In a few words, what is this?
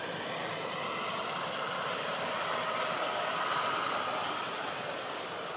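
ambient noise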